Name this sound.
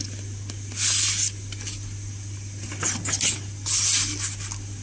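paper pages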